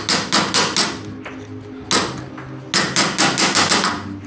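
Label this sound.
jigsaw and chisel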